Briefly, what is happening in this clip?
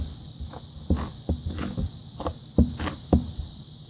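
Metal spoon stirring flour mixture in a bowl as wet ingredients are worked into the dry for bread dough: about a dozen irregular scrapes and knocks of the spoon against the bowl, over a steady faint high hiss.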